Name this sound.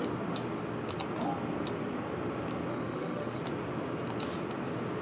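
computer mouse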